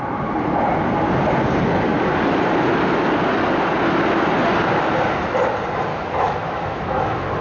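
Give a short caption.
Tsukuba Express electric commuter train passing through a station at speed without stopping.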